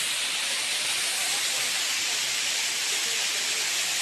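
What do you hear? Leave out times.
Waterfall splashing down over rocks into a pool: a steady hiss of falling water.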